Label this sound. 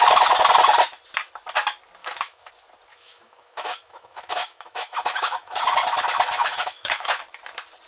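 hand plane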